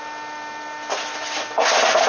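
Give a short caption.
Dry hand sanding of a primed car door with a hard sanding block and 320-grit abrasive.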